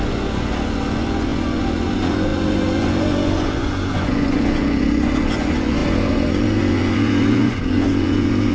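Off-road motorcycle engine accelerating along a gravel track, its pitch climbing, then dropping briefly about seven and a half seconds in as it shifts up a gear and climbing again.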